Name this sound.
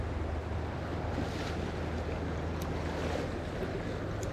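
river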